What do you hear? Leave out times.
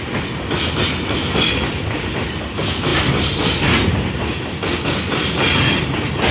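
Coal hopper wagons of a long freight train rolling past close by, a steady rumble of wheels on rail with repeated clacks as the wheels cross the rail joints.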